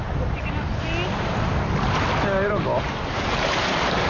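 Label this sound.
waves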